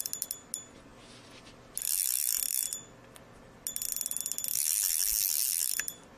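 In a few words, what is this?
fishing reel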